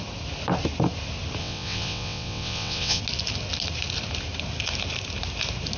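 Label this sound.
soap wrapper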